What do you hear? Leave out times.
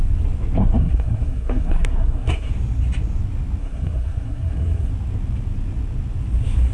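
Train running along the track, heard from on board: a steady low rumble.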